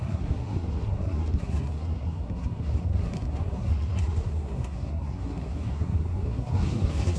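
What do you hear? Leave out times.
Scania OmniCity bus heard from inside the passenger saloon while on the move: steady low engine drone and road noise.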